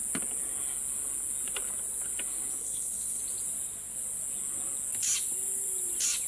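A steady, shrill drone of insects in the trees, with a few sharp bird chirps over it, the two loudest about five and six seconds in, and some short low falling calls near the end.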